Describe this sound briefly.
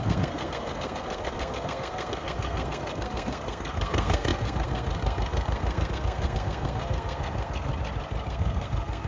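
1951 John Deere Model A tractor's two-cylinder engine running as the tractor is driven, a rapid, even train of exhaust pulses.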